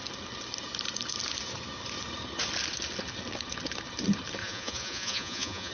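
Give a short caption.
Paper liner rustling and crinkling as a sheet of raw pizza dough is peeled and unrolled from it.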